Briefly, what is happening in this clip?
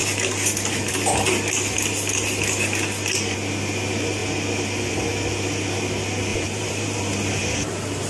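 A bottle knocks sharply against a ceramic washbasin.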